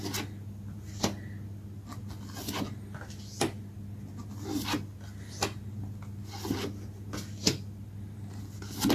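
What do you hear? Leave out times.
Stiff photo postcards handled one at a time and laid down on a pile.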